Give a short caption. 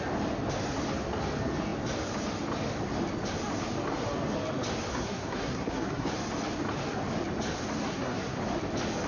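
1919 Worthington two-cylinder, double-acting natural gas pumping engine running steadily.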